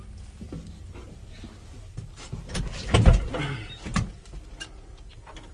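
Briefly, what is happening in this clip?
A few clicks and knocks in the truck cab.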